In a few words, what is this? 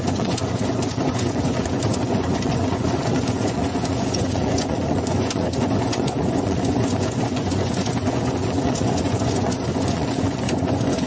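fire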